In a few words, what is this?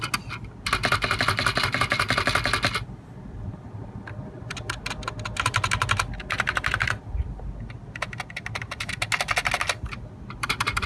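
keyboard spacebar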